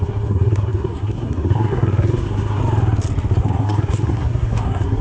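Motorcycle engine running steadily as the bike rides over loose stones, with light clattering from the rocky track.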